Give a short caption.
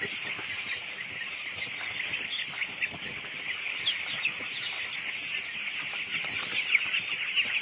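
A large flock of young chicks peeping nonstop, a dense chorus of high chirps.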